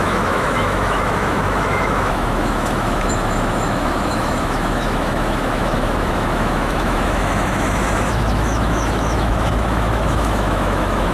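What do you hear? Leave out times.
Steady rushing outdoor ambience with a few faint, high bird chirps.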